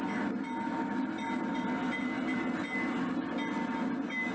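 HO scale model diesel locomotive's engine sound, a steady loud rumble, with short high tones scattered through it.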